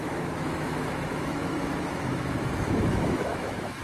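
Large Cat 6015B hydraulic mining excavator running, a dense steady engine and machinery din with a low hum, swelling to a louder rumble about three seconds in.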